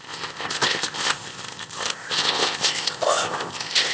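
Crinkling and rustling of a ditty sack and the small items being stuffed into it, in irregular handling noises with a sharp tap about a second in and busier rustling in the second half.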